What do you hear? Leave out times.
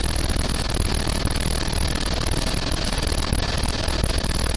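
Helicopter turbine and rotor noise heard from inside the cabin in flight.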